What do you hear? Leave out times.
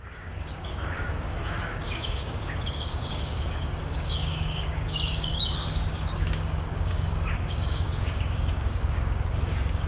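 Small birds chirping and singing in short, scattered phrases over a steady low rumble.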